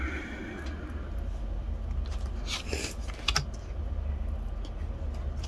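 Pokémon trading cards being handled and slid past one another by hand, a few soft clicks and rustles of card stock, over a steady low hum.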